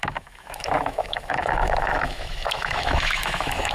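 Water sloshing and splashing against a clear container at the surface, with many small sharp drip and splash clicks. It falls almost silent about half a second in, then washes back in louder.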